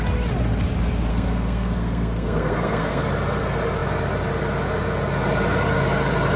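Tractor engine running and driving a PTO-powered finish mower deck, a steady mechanical running sound; about two and a half seconds in it grows louder and fuller, with more hiss.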